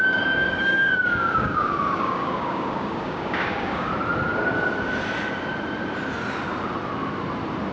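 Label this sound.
siren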